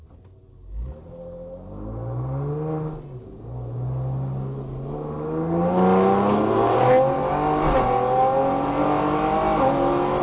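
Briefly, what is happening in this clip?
Car engine heard from inside the cabin, launching from a standstill and accelerating hard. Its note climbs and drops back at each of several upshifts.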